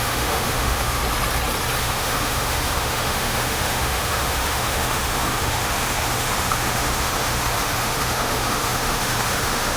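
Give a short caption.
Small garden-pond waterfall splashing steadily over rocks into the pond.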